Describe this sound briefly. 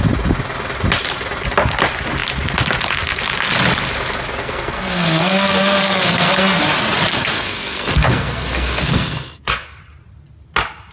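A felled tree coming down: a run of wood cracks and snapping branches, a rush of limbs and foliage through the air.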